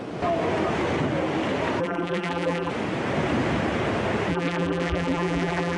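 Tsunami floodwater rushing and churning, a steady, dense noise of moving water that jumps louder about half a second in.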